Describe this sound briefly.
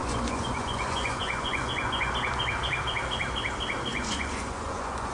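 Honeybee colony humming steadily from the open hive as a frame of bees is lifted out.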